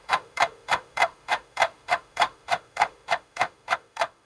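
Clock ticking quickly and evenly, about three ticks a second, with a faint steady hum underneath.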